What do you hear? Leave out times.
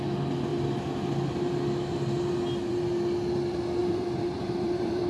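Grove GMK5300L all-terrain mobile crane driving slowly: its diesel engine running steadily with a constant hum over a wash of road noise.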